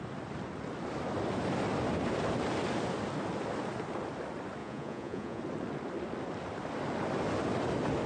Σέριφος 840 05 - By the sea...